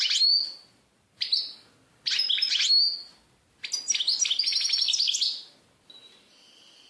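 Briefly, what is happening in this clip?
European goldfinch singing.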